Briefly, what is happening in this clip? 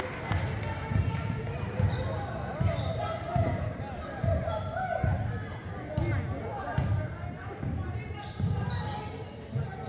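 Basketball bouncing on a hardwood gym floor as players dribble and run, over voices and chatter echoing in a large gym.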